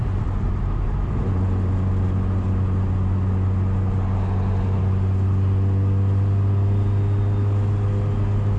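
Street-ported, single-turbo Mazda RX-7 rotary engine running steadily at light cruise, heard from inside the cabin as a low drone over tyre and road noise.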